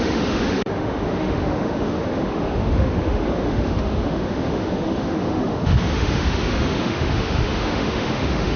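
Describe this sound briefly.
Wind buffeting the microphone in low, uneven gusts over the steady wash of surf breaking on a beach.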